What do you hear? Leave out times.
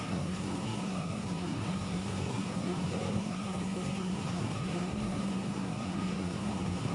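Steady mechanical hum of kitchen equipment, with a low tone held throughout. A few brief clinks and scrapes come as plates of ground spices are tipped into a large kadhai.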